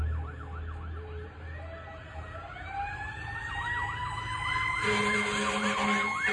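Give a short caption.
Fire engine approaching with its sirens on.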